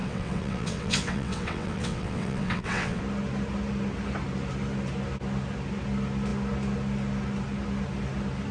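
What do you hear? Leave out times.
Steady hum of a fan or motor-driven appliance running in a small room, with a few brief rustles and soft knocks.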